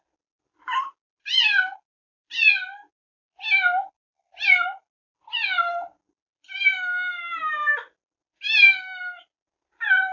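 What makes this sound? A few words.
cat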